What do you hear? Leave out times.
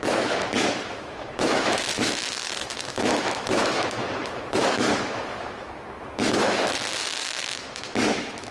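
Panther Fireworks 'Little Timmy' large-bore 50-shot firework cake firing a continuous barrage.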